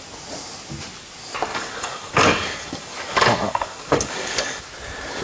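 A few separate knocks and clanks of metal in an engine bay as parts and tools are handled around the hoisted diesel engine. The loudest comes about two seconds in, with others about a second and two seconds later and lighter ticks between.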